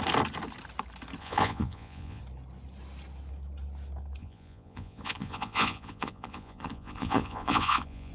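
Close-up eating noises: fast-food packaging rustling and clicking in scattered bursts, together with chewing. A low steady hum sits underneath in the quieter stretches.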